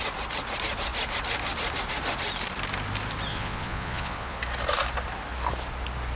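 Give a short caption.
Hand pruning shears cutting twigs and branches on an apricot tree: a series of sharp snips scattered through.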